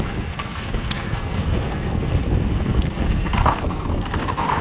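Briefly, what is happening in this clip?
Wind buffeting the action camera's microphone, with the rumble of mountain-bike tyres rolling over a dirt and gravel track.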